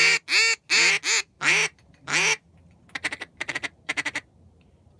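A hand-blown duck call sounding a run of about seven loud quacks, one after another. About three seconds in, a softer run of quick clicking notes follows on the call.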